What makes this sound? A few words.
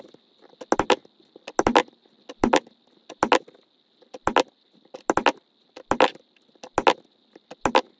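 clicks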